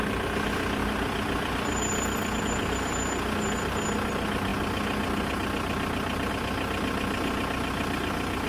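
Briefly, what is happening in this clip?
Vehicle engine idling steadily.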